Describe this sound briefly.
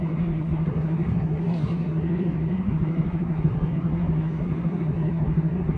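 Cabin noise of an Airbus A318-111 taxiing with its CFM56 engines at idle: a steady hum with a low drone and a fainter higher tone.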